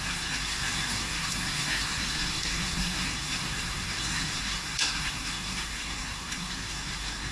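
Small hailstones and rain falling steadily onto a wooden deck and patio furniture: a constant hiss with a low rumble under it and scattered light clicks of hailstones, one sharper click about four and a half seconds in.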